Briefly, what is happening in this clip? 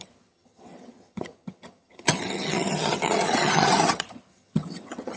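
Cardboard shipping box being opened: packing tape slit with a folding pocket knife and pulled away.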